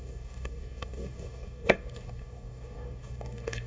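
Kitchen handling noises from bottle gourd pieces and a metal pot of water: scattered light clicks and one sharp knock just under two seconds in, over a steady low hum.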